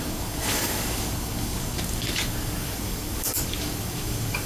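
A handful of scattered keystrokes on a computer keyboard, spaced irregularly, over a faint steady low hum.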